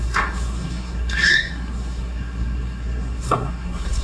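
Kitchen knife slicing fresh mushrooms on a wooden cutting board: two sharp taps of the blade meeting the board, about three seconds apart, with a softer short sound between them.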